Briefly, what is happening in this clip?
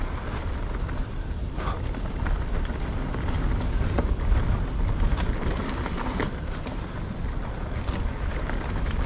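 Mountain bike ridden fast down a rough trail: a steady rush of wind over the camera microphone, with the tyres rolling over dirt and stones and many scattered knocks and rattles from the bike.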